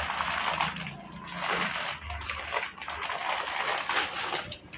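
Plastic packet of wheat flour rustling and crinkling in the hands as it is squeezed and shaken empty over a steel plate, in a few soft, uneven swells.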